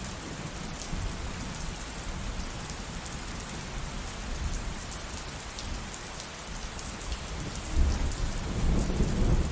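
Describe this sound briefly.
Steady heavy rain with thunder.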